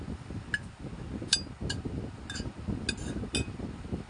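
Metal spoon clinking and scraping against a bowl while scooping rice, about seven sharp ringing clinks at uneven intervals, over low chewing and mouth noises from close-miked eating.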